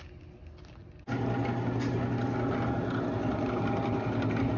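Drill press motor comes in suddenly about a second in and runs steadily with a low hum and a thin whine, a small router bit in its chuck picking away at bubble pits in a cast aluminum coaster.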